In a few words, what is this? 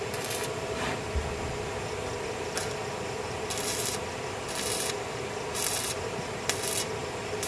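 rubbing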